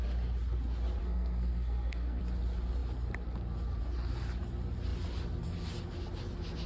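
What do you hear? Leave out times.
A steady low hum.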